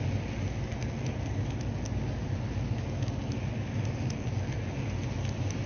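N-scale Kato Southern Pacific Daylight passenger cars rolling past on Kato Unitrack: a steady low rumble of the train on the track, with quick, irregular ticking as the wheels cross the rail joints.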